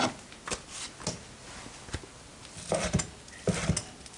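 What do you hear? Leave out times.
Kitchen prep sounds.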